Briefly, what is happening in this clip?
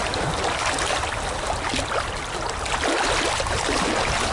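Thin paintbrush working acrylic paint onto a canvas board: soft scratchy swishes that swell and fade with the strokes.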